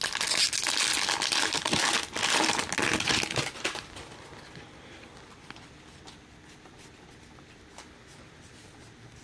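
A Bowman baseball card pack's foil wrapper being torn open and crinkled for about four seconds. After that there are only faint soft ticks of cards being handled.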